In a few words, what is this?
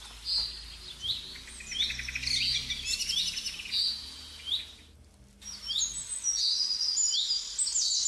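bird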